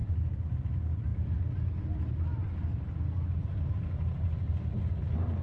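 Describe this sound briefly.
Drag cars' engines idling at the starting line, a loud, steady low rumble.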